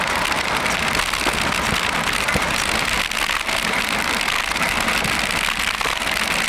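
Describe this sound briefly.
Steady road noise heard from a bicycle riding through city traffic: an even hiss with a few small clicks and knocks scattered through it.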